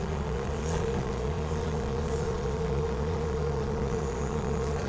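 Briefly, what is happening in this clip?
Kubota diesel engine of a KYMRON XH26 mini excavator running steadily at idle while it digs.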